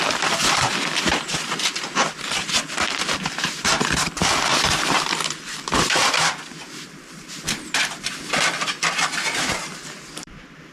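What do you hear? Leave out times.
Camping gear being unpacked by hand: a nylon bag's straps and buckles handled and plastic wrapping rustling, with sharp clicks and knocks now and then.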